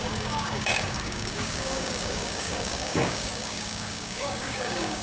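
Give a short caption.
Shimano Tiagra drivetrain of a road bike turned over by hand on a stand: the chain runs over the chainrings.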